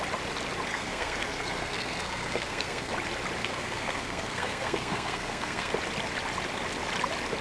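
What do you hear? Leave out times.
Steady rushing hiss of open-air ambience, with a few faint high chirps scattered through it.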